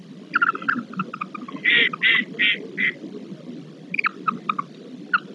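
Barn owl calls: a cluster of short chittering notes about half a second in, then four louder, evenly spaced calls about a third of a second apart, and a few more short clicky notes near the end.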